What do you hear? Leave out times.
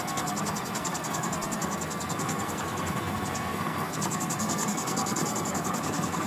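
Metal lathe running steadily while machining a spinning shaft.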